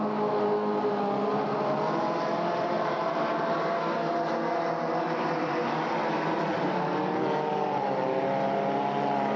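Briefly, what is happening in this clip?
Several small compact dirt-track race cars running laps, their engines overlapping and revving up and down as they go around the oval.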